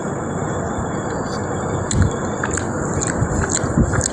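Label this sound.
hand mixing food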